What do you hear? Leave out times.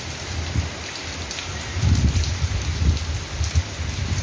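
Steady rain falling on a wet paved street and parked vehicles, with uneven low rumbles from wind gusting on the microphone.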